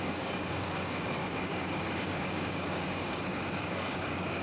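Refrigeration condensing unit running: the Copeland compressor gives a steady low hum under the even rush of air from the condenser fan.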